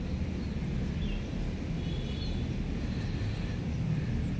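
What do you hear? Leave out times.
Steady low outdoor rumble, with a few short bird chirps scattered through it.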